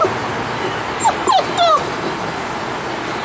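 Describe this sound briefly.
Puppies whimpering: a few short, high whines.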